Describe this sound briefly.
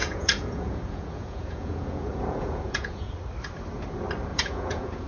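A handful of light clicks and taps as a Chevrolet LT1 Optispark distributor is worked by hand onto the engine's front cover and its drive pin.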